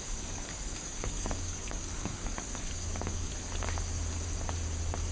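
Water running out of a crack in a concrete retaining wall and spattering: a steady rush with irregular drip-like ticks, several a second. It is groundwater seeping through the wall after heavy typhoon rain.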